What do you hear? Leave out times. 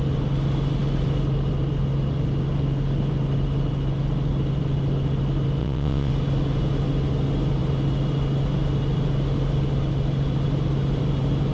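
Helicopter in flight.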